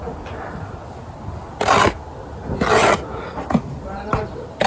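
Brick trowel scraping mortar against brick: three short scrapes about a second apart, with a single sharp tap between the second and third.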